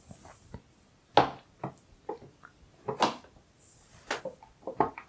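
Glass nail polish bottles clicking and knocking against each other and on a clear acrylic organizer shelf as they are set down and pushed along the row. About eight sharp taps, the loudest about one and a half seconds in, with a soft sliding sound between some of them.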